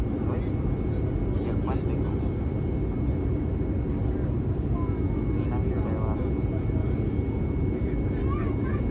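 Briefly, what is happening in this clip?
Steady cabin noise of an Airbus A320neo on approach, heard from a window seat beside the engine: a deep, continuous rumble of engine and airflow, growing slightly louder past the midpoint.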